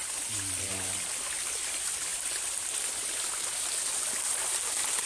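Small waterfall running steadily into a blackwater pool, its flow low for lack of rainfall.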